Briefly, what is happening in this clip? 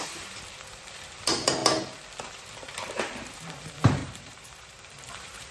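Veg chowmein noodles and vegetables sizzling in a hot black wok as a spatula stir-fries them.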